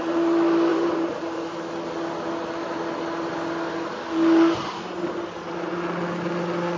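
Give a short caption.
Cordless KitchenAid hand blender running steadily as it blends mango pulp and yogurt into a lassi in a tall blending jar, with a few brief louder surges as the blade head is moved through the mixture.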